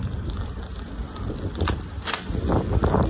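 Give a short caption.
Old mountain bike rolling along pavement: a steady low rumble of tyres and wind on the microphone.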